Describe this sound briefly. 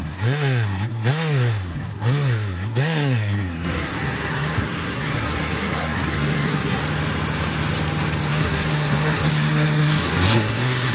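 Heavy off-road vehicle engines on a sandy track.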